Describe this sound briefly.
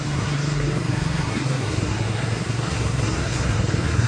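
Street traffic.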